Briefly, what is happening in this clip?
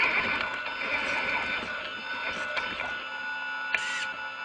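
Sensored brushless motor of an ARRMA Big Rock 3S RC truck whining steadily as it crawls slowly.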